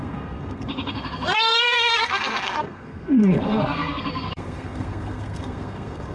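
Goat bleating twice: a loud, wavering bleat about one and a half seconds in, then a second, shorter bleat that glides in pitch.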